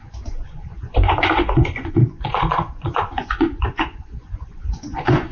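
Typing on a computer keyboard: a quick run of keystrokes begins about half a second in, with one louder key strike near the end.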